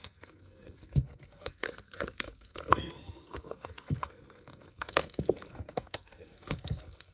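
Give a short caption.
A silicone tray mold being peeled off a cured resin tray: irregular crackling and tearing as the silicone releases from the hardened resin, with a few louder pops.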